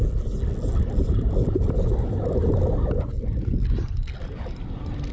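Wind buffeting the camera microphone, a steady low rumble, with a few faint clicks from handling the spinning rod and reel about three to four seconds in.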